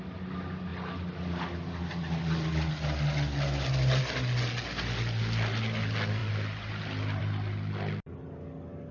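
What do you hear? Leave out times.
Messerschmitt Bf 109 G-12 two-seater with a Rolls-Royce Merlin V12 engine flying past overhead, its engine note swelling and dropping in pitch as it passes.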